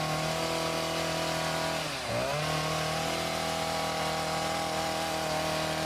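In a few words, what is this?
hedge trimmer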